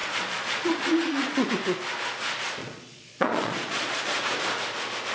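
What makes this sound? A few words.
hand sanding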